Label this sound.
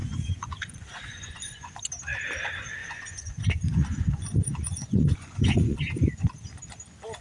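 animal cart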